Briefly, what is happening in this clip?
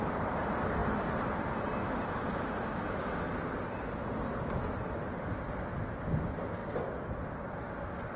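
Freight train of auto-rack cars rolling past, steel wheels running and squealing on the rails.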